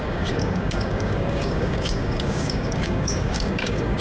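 Poker chips clicking together as a player fidgets with or riffles his stack: a run of small irregular clicks over low room hum.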